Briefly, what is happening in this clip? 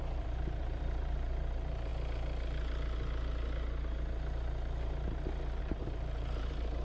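Hyundai Tucson 2.0 CRDi four-cylinder diesel engine idling steadily, heard up close from the open engine bay.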